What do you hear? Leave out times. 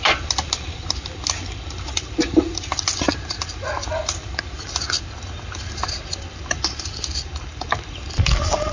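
Small kitchen knife peeling and slicing kiwifruit: quiet scrapes and scattered sharp clicks of the blade.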